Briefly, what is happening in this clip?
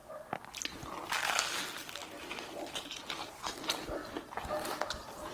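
Close-miked eating: biting into and chewing toasted bread, with crunching and wet mouth clicks.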